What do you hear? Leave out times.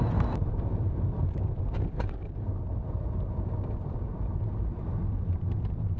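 Car engine and tyre road noise heard from inside the cabin while driving, a steady low drone.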